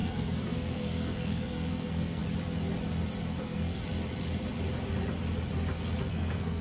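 Caterpillar hydraulic excavator's diesel engine running steadily while its boom and bucket swing and lift.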